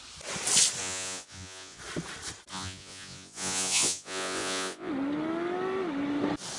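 Garden hose nozzle spraying water in a hissing jet, splashing over a black Labrador snapping at it, heard in short bursts that cut off abruptly. A wavering tone sounds for over a second near the end.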